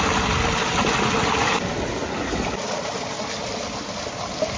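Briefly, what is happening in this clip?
A thick stream of water gushing steadily from an irrigation pipe outlet into a trough.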